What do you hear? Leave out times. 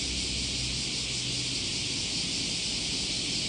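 A steady, even high-pitched hiss.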